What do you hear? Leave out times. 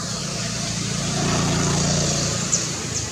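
A distant motor vehicle passing.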